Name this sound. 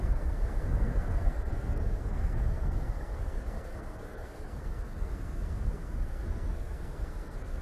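wind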